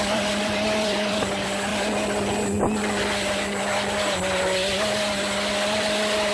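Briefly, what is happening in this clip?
An engine running steadily: a constant drone with a slight wavering in pitch and a noisy rush around it.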